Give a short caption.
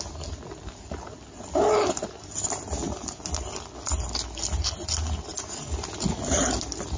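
Newborn Sphynx kittens suckling at their mother, a steady run of small wet smacks and clicks, with a few brief soft kitten squeaks.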